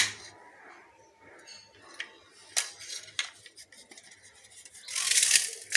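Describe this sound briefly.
Onion being cut by hand with a small blade.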